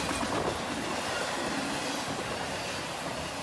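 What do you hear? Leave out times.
Intermodal freight train's loaded well cars rolling past close by.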